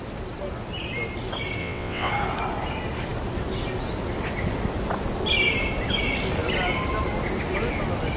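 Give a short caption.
Chicks peeping: clusters of short, high-pitched cheeps repeated on and off, over faint outdoor background noise.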